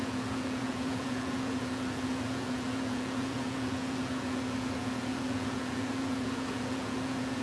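Steady room tone: an even hiss with a constant low hum, as from a fan or electrical equipment running.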